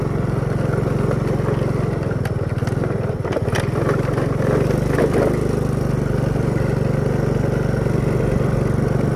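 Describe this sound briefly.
Motorcycle engine running steadily while riding, with wind and road noise.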